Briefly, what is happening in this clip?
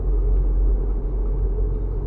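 Steady low rumble of a car's engine and tyres on the road, heard from inside the cabin while driving.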